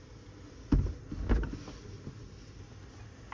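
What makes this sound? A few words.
knock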